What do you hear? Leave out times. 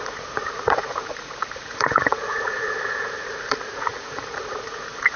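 Underwater sound picked up by a waterproof camcorder's microphone: a muffled, hollow hiss with scattered sharp clicks and crackles, a few of them loud. A faint steady high tone runs under it all.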